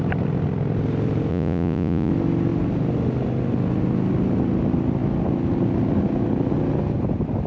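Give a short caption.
Harley-Davidson V-twin engine under way and accelerating.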